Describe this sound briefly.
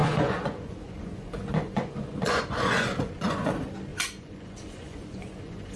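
Progresso tomato soup can being opened by its ring-pull lid: a knock as the metal can is set down.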